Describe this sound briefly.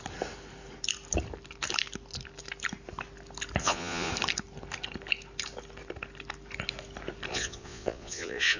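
Close-miked wet mouth sounds of coconut yogurt being licked and sucked off fingers: irregular lip smacks, clicks and slurps, over a faint steady hum.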